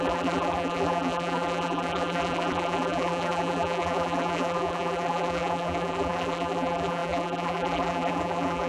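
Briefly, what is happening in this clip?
Steady road and wind noise inside the cab of a Fiat Ducato-based motorhome cruising at motorway speed, about 88 km/h, with a faint low hum from the drivetrain.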